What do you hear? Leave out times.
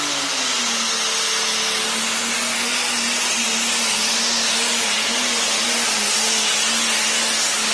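Turbocharged diesel engine of a Pro Stock pulling tractor running flat out under load, a loud, steady high drone.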